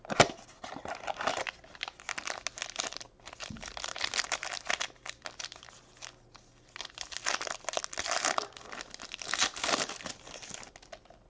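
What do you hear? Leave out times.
Packaging of a Panini Spectra basketball card box and its foil pack being handled, crinkled and torn open: irregular crackling and tearing in clusters.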